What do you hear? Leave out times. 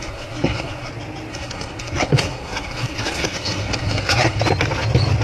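Hands handling test leads, a boxed multimeter and a paper manual.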